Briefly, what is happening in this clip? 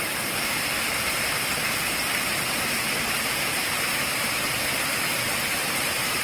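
Small waterfalls spilling over rocks into a koi pond: a steady, unbroken rush of falling and splashing water.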